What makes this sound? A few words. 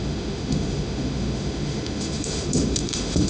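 screwdriver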